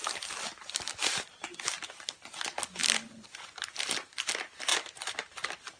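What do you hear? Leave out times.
Christmas wrapping paper crinkling and tearing in irregular bursts as a dog noses and pulls at a wrapped present.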